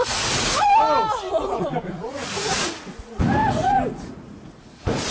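Three consumer fireworks going off in quick succession, near the start, about three seconds in and about four and a half seconds in. Each is a sudden bang followed by up to a second of rushing noise.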